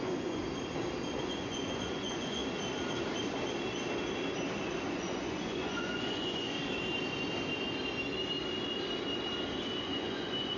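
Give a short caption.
R62A subway train pulling into the station and running along the platform.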